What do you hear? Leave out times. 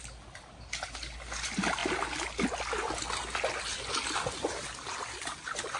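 Water of a shallow stream splashing and sloshing as people wade through it, in irregular bursts over running water.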